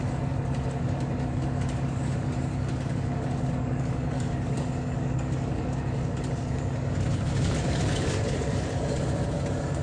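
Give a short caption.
Mack R-model truck's diesel engine running steadily while driving, heard from inside the cab, with clicking and rattling throughout.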